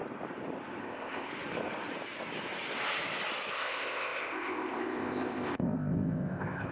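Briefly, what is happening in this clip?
Blue Angels F/A-18 Super Hornet jets flying past overhead: loud, rushing jet engine noise with sweeping shifts in pitch as they pass.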